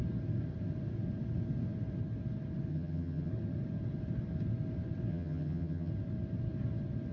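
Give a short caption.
Cabin noise of a Boeing 767-400ER airliner on final approach with its flaps fully extended: a steady rumble of airflow and engines, with a constant whine held over it.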